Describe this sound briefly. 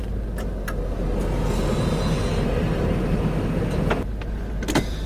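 The electric power window motor of a 1967 Cadillac Eldorado running the door glass, a whine that bends in pitch as the glass travels, in two spells, over a steady low hum.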